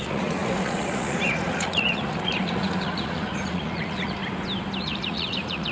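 Songbirds calling in the background: scattered high chirps, then a fast run of short, falling notes, about four a second, in the second half. A steady low hum runs underneath.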